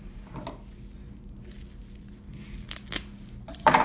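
Plastic bubble wrap crinkling as a small wrapped packet is handled and unwrapped, with a few sharp crackles near the end.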